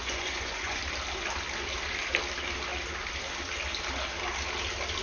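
Steady background hiss with a low hum underneath, and a few faint clicks as a plastic ice-pop mold is handled and jelly sticks are pulled out of it.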